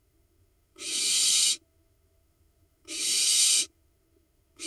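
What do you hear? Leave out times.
Young barn owls giving their rasping, hissing begging calls.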